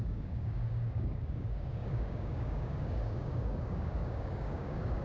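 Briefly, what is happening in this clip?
Wind buffeting the microphone as a steady low rumble, over the wash of surf on a sandy beach.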